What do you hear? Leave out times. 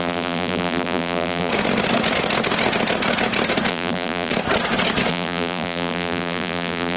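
Big multi-cylinder engine of a modified pulling tractor, fitted with a row of open individual exhaust stacks, idling steadily with an even, unchanging rumble.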